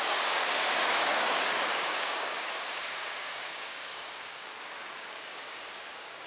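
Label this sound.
aircraft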